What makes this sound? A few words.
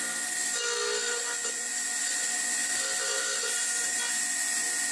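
router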